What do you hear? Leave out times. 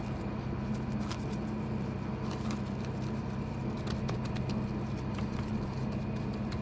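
Plastic cling wrap crinkling as it is pulled out, laid over a square metal mould and pressed down by hand.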